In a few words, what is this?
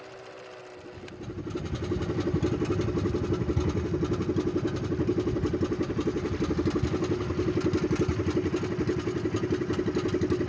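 boat engine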